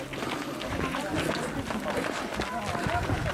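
Footsteps of a group of people walking on a gravel path, many short overlapping steps, with people talking in the background.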